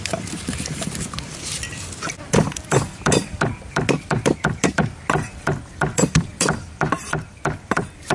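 Knife chopping ingredients on a cutting board: a steady run of sharp chops, about three to four a second, starting about two seconds in.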